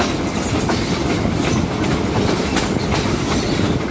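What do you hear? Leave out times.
Diesel-hauled passenger train rolling along, heard from an open coach window.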